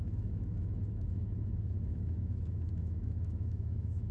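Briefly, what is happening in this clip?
Inside the cabin of a Boeing 737 MAX 8 as it lands: a steady rumble of the engines and airflow.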